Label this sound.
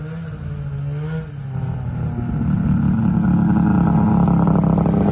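snowmobile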